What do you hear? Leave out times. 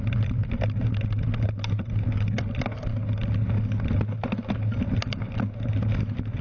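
Cyclocross bike ridden fast over bumpy grass and dirt, picked up by a handlebar-mounted GoPro: a loud, steady low rumble of wind and tyres, with sharp clicks and rattles from the bike over bumps.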